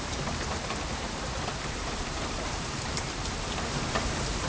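Rain mixed with small hail falling steadily, with a few scattered sharp ticks of single impacts.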